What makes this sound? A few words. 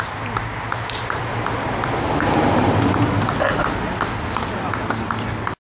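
clapping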